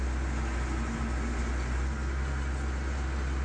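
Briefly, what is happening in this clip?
Allis-Chalmers 190XT Series III tractor's turbocharged six-cylinder diesel engine running steadily, heard from inside the cab as a loud, even low drone.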